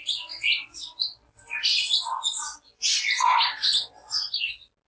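Newborn chicks peeping in quick, high chirps, with a louder, lower call just before the middle.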